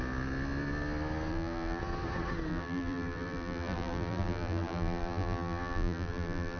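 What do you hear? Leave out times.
KTM Duke 250's single-cylinder engine, exhaust open with the dB killer removed, accelerating hard through the gears: the note climbs and drops back at each upshift.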